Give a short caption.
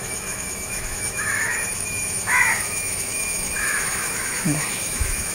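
Crow cawing in the background: about five short, spaced caws.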